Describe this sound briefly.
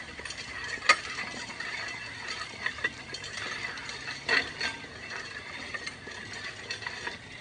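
A push sled loaded with about 420 lb of weight plates scraping steadily over asphalt.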